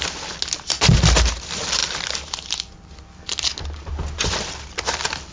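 Packing peanuts and snack wrappers rustling and crinkling as a hand rummages through a cardboard shipping box, with one dull thump about half a second in. The rustling drops away briefly near the middle.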